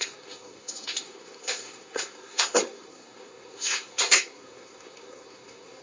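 A series of short, irregular scuffs and taps, about a dozen in four and a half seconds, loudest near the end of the run, then they stop and only a faint hiss remains.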